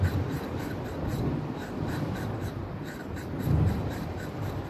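Point of a large steel fishing hook being stroked on a small wet sharpening stone: a run of quick short scrapes, about four a second, with a low thump near the end.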